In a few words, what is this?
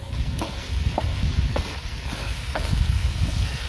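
frying food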